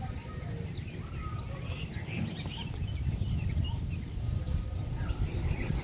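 Small birds chirping and calling in short scattered notes over a steady low rumble.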